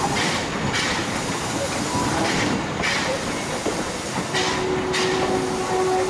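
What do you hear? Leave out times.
Small steam tank locomotive hauling a short train slowly.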